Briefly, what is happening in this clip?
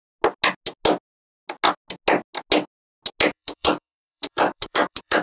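Small magnetic balls clicking as they snap together.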